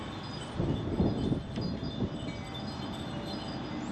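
Scattered light chime tones ringing over a low outdoor wind rumble on the microphone, with a stronger gust about a second in.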